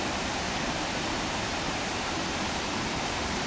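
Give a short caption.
River rapids: whitewater rushing steadily, a dense unbroken roar of water.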